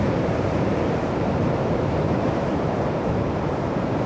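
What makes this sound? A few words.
ocean waves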